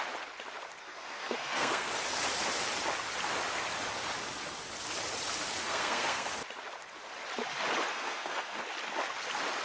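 Rough sea: a loud rush of surging waves that swells and eases every few seconds, then cuts off suddenly near the end.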